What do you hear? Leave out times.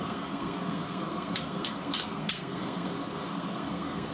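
A hand hammer striking a steel bar on an anvil. There are a few scattered blows early on.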